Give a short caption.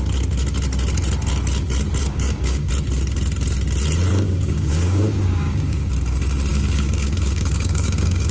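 2008 Corvette C6 Z06's LS7 V8, fitted with LG headers and an Akrapovic titanium exhaust, starts up with a quick flare in revs and settles into a loud, lumpy idle.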